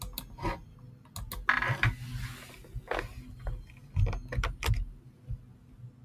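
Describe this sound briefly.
Scattered clicks and taps of a computer keyboard and mouse.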